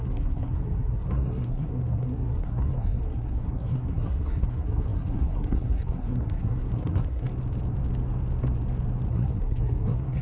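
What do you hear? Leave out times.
Steady road and engine noise of a car driving at speed, heard from inside the car, with a constant low hum and scattered faint ticks.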